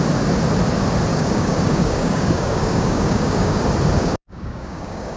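A large mountain waterfall in heavy flow after days of rain: a loud, steady rushing of falling water. It cuts off abruptly about four and a half seconds in and is replaced by a quieter, steady rushing.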